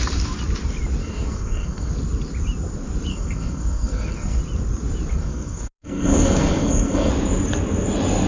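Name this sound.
pouring water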